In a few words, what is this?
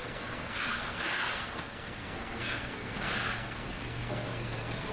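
fish tank water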